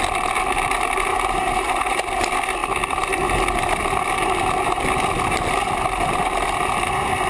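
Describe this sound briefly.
Mountain bike rolling fast along a dirt singletrack: a steady, loud rush of wind and tyre noise, with scattered knocks and rattles from bumps in the trail.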